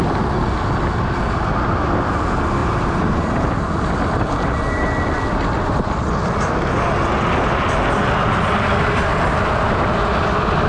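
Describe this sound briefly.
Wind rushing over the microphone of an action camera riding along at speed, a steady low roar, with a faint electric motor whine that drifts up and down in pitch.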